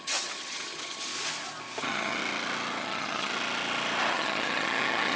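A plastic bag rustling and crinkling in a cook's hands for about two seconds. Then an engine running steadily at the food truck.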